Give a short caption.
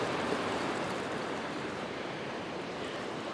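Surf breaking and washing up a sandy beach.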